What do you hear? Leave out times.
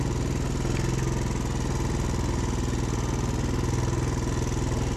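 An ATV (quad) engine running steadily at an even speed, holding one pitch with no revving up or down.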